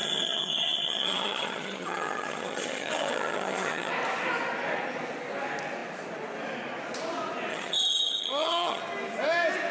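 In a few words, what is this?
crowd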